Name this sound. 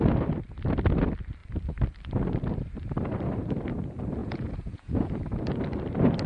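wind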